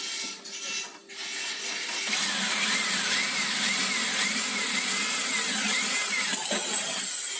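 Bosch electric drill boring through stainless steel. It runs in a few short bursts, then under steady load for about six seconds with a wavering high whine from the cut, and winds down near the end.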